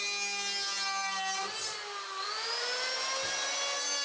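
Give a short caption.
A few short bursts of knocking.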